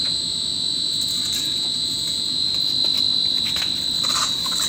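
A steady, unbroken high-pitched whine, with a few faint rustles and clicks near the end.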